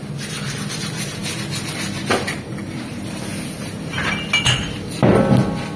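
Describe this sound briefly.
Tableware clinking and knocking as it is handled and set down: several sharp knocks.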